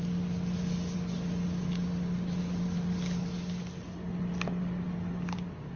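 Soft squishing and crackling of fluffy slime being kneaded by hand in a plastic tub, over a steady low hum. Two sharp clicks come about four and a half and five and a half seconds in.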